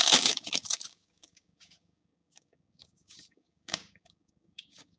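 A foil trading-card pack being torn open and crinkled for about a second, then only a few faint ticks and rustles as the cards are slid out and handled.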